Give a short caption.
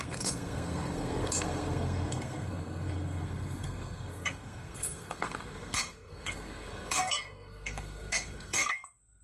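Hammer striking a steel drift, metal on metal, seating a new steering-head bearing race on the steering stem of a Kawasaki Barako motorcycle: a string of sharp, irregular clinks with short pauses between them.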